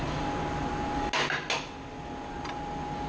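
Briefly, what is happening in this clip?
Sharp metallic clicks and clinks of a ratchet extension and the oil filter housing as the housing is loosened and worked off by hand.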